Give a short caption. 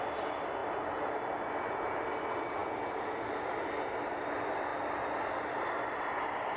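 The twin General Electric F404 turbofans of an F/A-18D Hornet at taxi power, a loud steady jet roar. Over it runs a high whine that rises and falls slightly in pitch.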